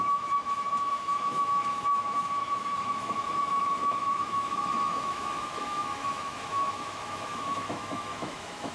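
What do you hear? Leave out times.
Narrow-gauge railway carriage wheels squealing with one steady high tone as the train moves slowly along the platform.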